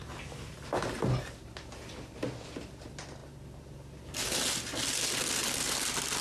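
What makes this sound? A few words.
tissue paper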